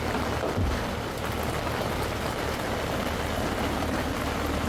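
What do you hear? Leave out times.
Heavy rain falling steadily, an even patter throughout.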